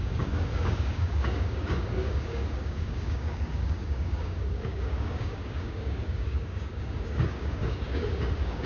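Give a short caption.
Freight train rolling past close by: a steady low rumble with scattered clicks of wheels over the rail.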